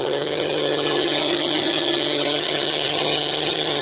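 Maestro MT 6500 two-stroke chainsaw idling steadily, the engine note holding one even pitch without revving.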